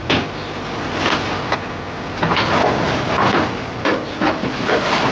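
Irregular light knocks and clicks of a person moving about and sitting down at a table, coming thicker from about two and a half seconds in.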